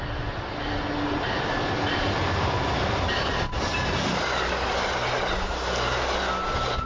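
Amtrak passenger train with a GE Genesis diesel locomotive passing at speed: the rumble of the engine and wheels on the rails grows louder as it draws alongside, then turns into the steady rush of the passenger cars going by. A thin, steady high wheel squeal comes in near the end.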